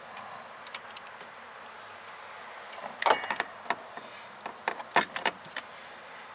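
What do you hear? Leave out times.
Metal hand tools clinking and clicking as pliers, wrenches and a brake-line flaring bar are handled and set against one another on the floor pan, with scattered sharp clinks throughout.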